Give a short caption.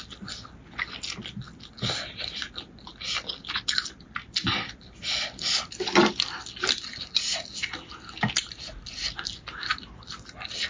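Close-miked wet chewing and slurping of pork noodle soup: rapid irregular mouth clicks and smacks.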